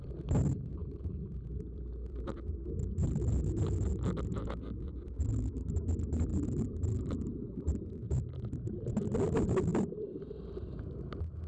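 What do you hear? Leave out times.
Diver's breathing heard underwater through a camera housing: a steady low rumble of regulator breathing and exhaled bubbles.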